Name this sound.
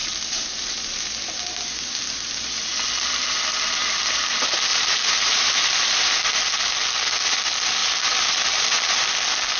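frying rice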